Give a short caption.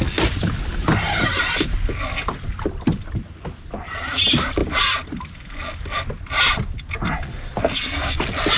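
Wind rumbling on the microphone and water slapping a fishing kayak's hull, with irregular knocks and clatter from the angler standing and shifting his weight on the kayak.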